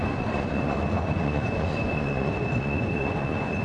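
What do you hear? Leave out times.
BNSF intermodal freight train rolling across a steel truss bridge: a loud, steady rumble of wheels on rail.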